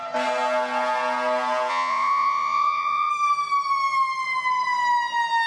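Fire truck's air horn sounding, with a short break, then cutting off about one and a half seconds in, while its siren winds up in pitch and then slowly winds down.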